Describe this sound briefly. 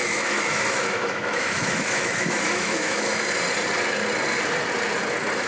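Delta benchtop spindle sander running steadily, with the rasping rub of a curved wooden workpiece being pressed against the sanding drum to smooth its profile.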